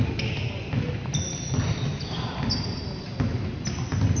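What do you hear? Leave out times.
Basketball being dribbled and bouncing on a hardwood gym floor, with sneakers squeaking in short, high chirps as players move.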